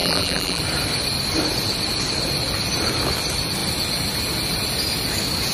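Insects chirring steadily in one constant high-pitched note.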